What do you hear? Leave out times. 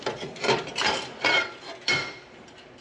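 Black wok being shifted and tilted on an electric coil burner to spread the heating oil: a scatter of metal scrapes and knocks of pan against burner.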